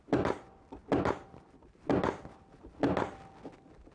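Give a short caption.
Pneumatic narrow crown stapler firing adhesive-coated staples into the wooden bars of a beehive frame.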